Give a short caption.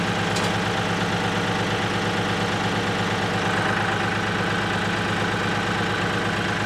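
Kioti compact tractor's diesel engine idling steadily.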